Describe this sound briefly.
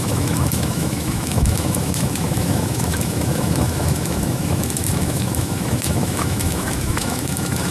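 Wood-ember campfire under a rotisserie crackling, with many sharp pops over a steady low rumble.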